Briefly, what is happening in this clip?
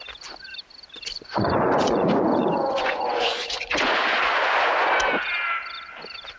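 Gunshot-like blasts and ricochet sounds in a composed sound-art piece.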